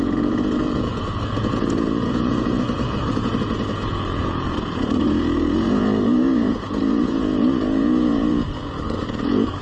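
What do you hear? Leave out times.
Two-stroke 300 cc enduro dirt bike engine running at trail speed, its note rising and wavering as the throttle is worked.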